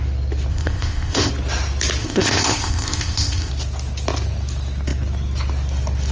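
Clear plastic shrink-wrap crinkling and tearing as it is pulled off a box by its tear tab. There are a few sharp crackles in the first half and softer rustling after, over a steady low hum.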